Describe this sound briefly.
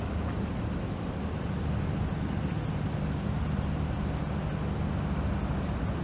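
Street ambience of road traffic: a steady low rumble.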